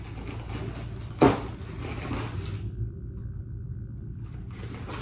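Handling and opening a mailed package: packaging rustling, with one sharp knock about one and a half seconds in.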